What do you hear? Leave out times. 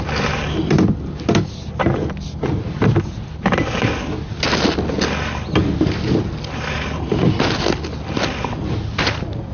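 Sewer inspection camera's push cable being pulled back out of the line.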